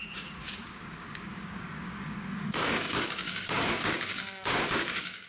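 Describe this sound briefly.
Pistols firing in rapid strings of shots, several shooters at once, with a short high beep before each string.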